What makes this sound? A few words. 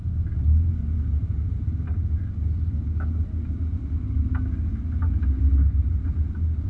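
car engine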